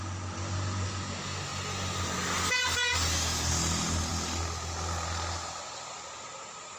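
A motor vehicle's low engine drone swells and fades away, and its horn gives two short toots about two seconds in.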